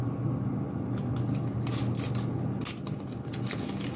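Small clear plastic accessory bag being handled and opened in the fingers, giving irregular crinkles and clicks over a steady low hum.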